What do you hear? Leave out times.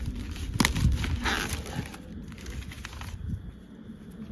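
Newly lit campfire of dryer lint and a small cardboard box catching, crackling with irregular sharp pops and crinkling.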